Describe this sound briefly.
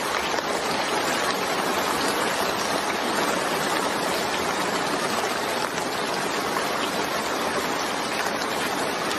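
Heavy rain falling steadily, an even hiss of countless drops.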